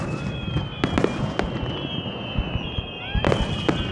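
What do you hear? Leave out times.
Aerial fireworks bursting.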